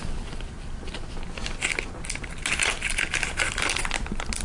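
Small clear plastic zip-top bead bags crinkling and crackling as they are handled and one is pinched open. The crackles are sparse at first and grow denser about halfway through.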